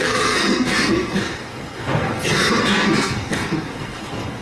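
A person coughing in two bouts, the second about two seconds after the first.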